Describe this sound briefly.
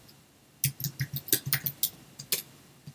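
Typing on a computer keyboard: quick runs of sharp key clicks with short pauses between them.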